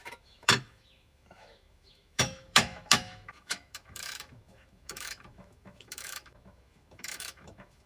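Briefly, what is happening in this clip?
Hand tools working on a car's rear suspension: a few sharp metal clanks, one with a brief ring.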